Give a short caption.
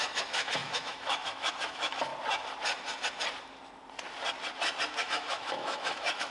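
Car-interior detailing work.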